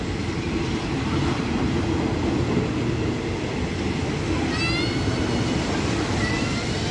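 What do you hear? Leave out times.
Passenger coaches of a Thai ordinary train rolling slowly along the platform as the train comes in.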